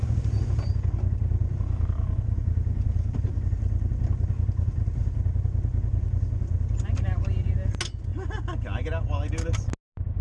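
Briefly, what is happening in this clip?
Off-road vehicle engine running steadily at low trail speed, its pitch wavering a little with the throttle, with occasional knocks and rattles from the rough trail.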